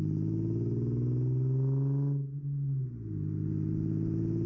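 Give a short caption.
Nissan 350Z's 3.5-litre V6 through test pipes that replace the catalytic converters, leaving the exhaust nearly straight-piped, heard right at the tailpipe while driving. The note climbs under acceleration and drops sharply at each gear change, several times over. There is an exhaust leak, which the owner acknowledges.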